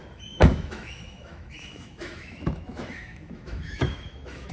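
An SUV door shuts with a heavy thump about half a second in. Two lighter knocks follow, near the middle and near the end.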